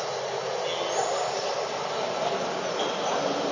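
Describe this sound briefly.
Steady, unbroken high-pitched insect drone from the surrounding trees, over a low even background murmur.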